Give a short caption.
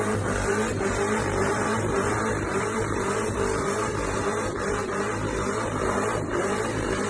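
Corvette's V8 held at high revs through a smoky burnout and donuts, the spinning rear tyres squealing on the pavement.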